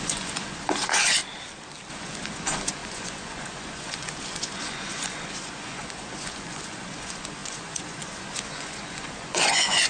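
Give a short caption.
A table knife scraping and clinking against a stainless steel bowl as fish paste is scooped and pressed into fried beancurd puffs.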